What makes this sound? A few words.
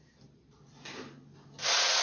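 miter saw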